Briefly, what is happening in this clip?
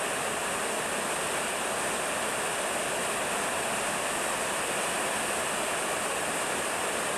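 Heavy rain falling steadily: a dense, even hiss of downpour that holds at the same level throughout.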